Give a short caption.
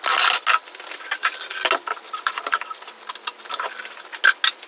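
Fast-forwarded workshop sounds: many quick clicks and clatters of wood and tools, with four short loud bursts. The first burst comes as a mitre saw blade cuts through a wooden board.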